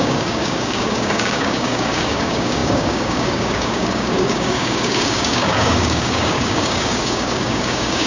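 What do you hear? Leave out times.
Pear slices sizzling in browned butter in a nonstick frying pan, a steady hiss and crackle.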